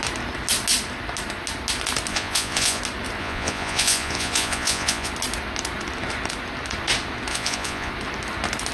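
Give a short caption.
Poblano peppers crackling as their skins blister over an open gas burner flame: irregular sharp clicks and pops over a steady burner hiss.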